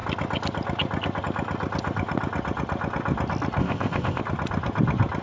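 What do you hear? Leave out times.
Small engine, the water pump draining the field, running steadily with a fast, even beat.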